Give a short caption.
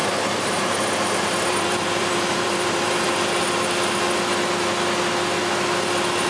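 FlightStar ultralight's engine and propeller running steadily in cruise flight: a constant, unchanging drone with a strong, even hum and rushing noise.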